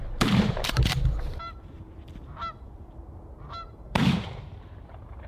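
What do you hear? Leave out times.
Repeated goose honking.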